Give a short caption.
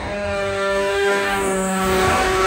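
A homemade fixed-wing FPV plane's battery-powered electric motor and propeller whining in flight, several tones together.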